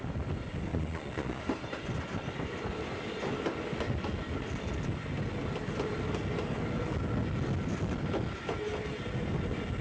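Passenger coaches of a steam train running, heard through an open carriage window: a steady low rumble with wheels clicking over the rail joints.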